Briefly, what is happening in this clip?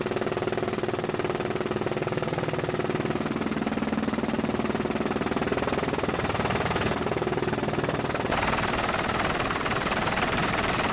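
Helicopter in flight heard from inside the cabin: steady rotor and engine noise with a thin, constant high whine.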